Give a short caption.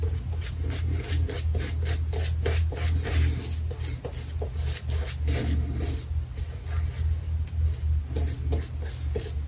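Simpson's Trafalgar T2 shaving brush working lather on the face: faint, quick scrubbing strokes over a low steady hum.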